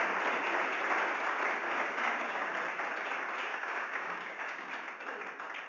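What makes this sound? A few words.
applause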